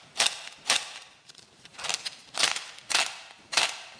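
Croissant-shaped slime squeezed and pressed between fingers, giving eight sharp crackling pops about half a second apart, with a pause of about a second after the third.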